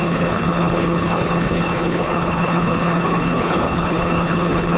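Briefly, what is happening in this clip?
Skywalker FPV plane's electric motor and propeller running at steady cruise, picked up by the onboard camera, with air-rush noise. The drone holds a constant pitch.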